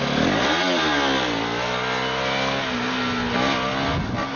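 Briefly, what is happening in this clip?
Motorcycle engines revving up and down over and over during stunt riding.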